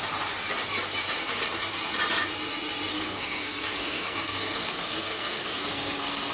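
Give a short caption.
Battery-powered Tomy Plarail toy train running along plastic track: a steady noisy whir with scattered sharp clicks.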